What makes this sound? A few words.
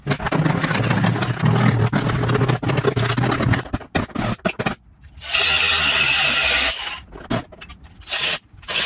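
power tool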